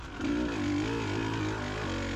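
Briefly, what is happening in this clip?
KTM dirt bike engine running under load as it is ridden, its pitch rising and falling constantly with the throttle and dipping briefly many times as the rider eases off and gets back on the gas.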